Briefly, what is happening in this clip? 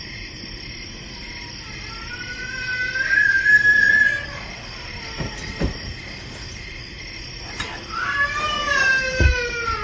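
Night ambience: a steady high-pitched insect chorus.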